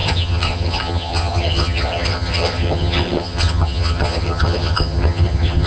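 Wooden chopsticks clicking against a porcelain rice bowl in a run of irregular sharp clicks as rice is scooped up to eat.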